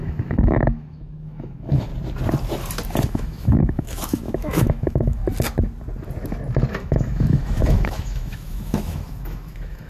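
Irregular knocks, scuffs and footsteps of a person getting into a house and stepping down into its basement, with the phone knocking about in hand.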